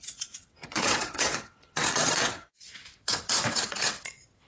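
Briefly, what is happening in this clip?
Stainless-steel cutlery clinking and jangling as handfuls of spoons, forks and knives are taken from a dishwasher cutlery basket and put into a plastic drawer organizer: a string of quick metallic rattles with short pauses between handfuls.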